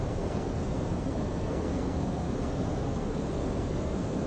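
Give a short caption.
Steady low roar of rushing water from the river dam, even and unbroken throughout.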